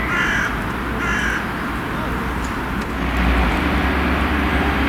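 A crow cawing twice in the first couple of seconds. About three seconds in, a steadier, louder rumbling noise sets in: a Talent 2 electric multiple unit approaching.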